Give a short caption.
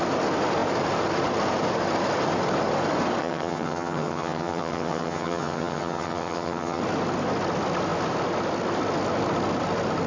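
Engines of tracked tractors running steadily as they work a flooded rice paddy.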